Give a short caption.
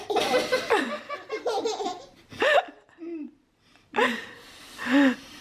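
A baby laughing in several short bursts, mixed with an adult's laughter.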